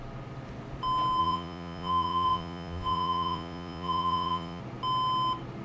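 HP 6000 desktop's motherboard speaker sounding a POST beep code at power-on: five evenly spaced beeps, each about half a second long, one a second, on a steady high tone, after a soft click at the start. Five beeps, by the owner's lookup, point to a memory or motherboard problem.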